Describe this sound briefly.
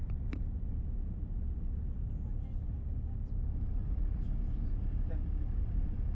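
Steady low rumble of a minibus engine and road noise heard from inside the cabin as it drives.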